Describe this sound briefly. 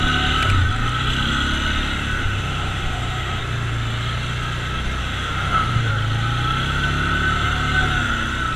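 ATV engine running under way, its pitch rising and falling with the throttle over a steady high whine.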